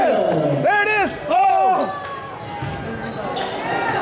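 Basketball game in a gym: long, raised shouts, two of them in the first two seconds, over a ball dribbling on the hardwood floor. The gym is quieter after that.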